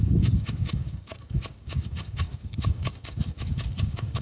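Cleaver chopping spring onions on a round wooden chopping block: rapid, even knocks, about five a second, each with a dull thud of the blade into the wood.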